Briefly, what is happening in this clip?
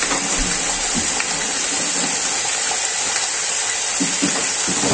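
Lamb neck pieces and sliced onions sizzling steadily as they brown in a frying pan.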